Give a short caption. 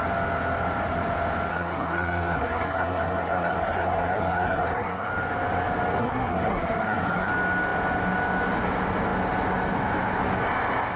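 Onboard running sound inside a JR West 221 series motor car (KuMoHa 221-55), heard under way. The traction motors and gears whine in a pitch that slowly rises as the train gains speed, over a steady wheel-on-rail rumble with a few single knocks.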